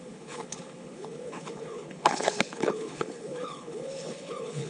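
A pigeon cooing over and over, with a few higher chirps from other birds. Plastic bait tubs click and knock as they are handled, the sharpest knocks a little over two seconds in.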